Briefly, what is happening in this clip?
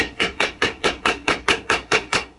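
Hand ratchet wrench working a nut in an engine bay.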